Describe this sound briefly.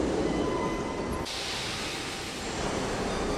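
Moscow Metro 81-717/714 'numbered' train pulling in along the platform.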